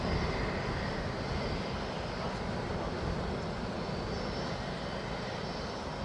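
Steady aircraft engine noise on an airport apron: an even rush that does not change.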